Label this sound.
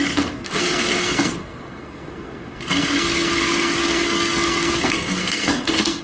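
sewing machine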